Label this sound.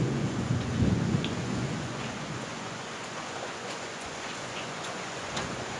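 thunderstorm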